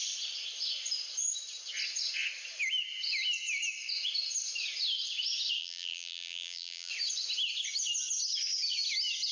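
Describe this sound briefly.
Many birds chirping and singing at once, a dense chorus of quick, high calls.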